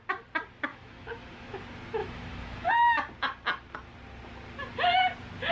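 A woman's high-pitched, cackling laughter in short staccato bursts, with a long rising-and-falling squeal about two and a half seconds in and more laughing near the end, over a faint steady low hum.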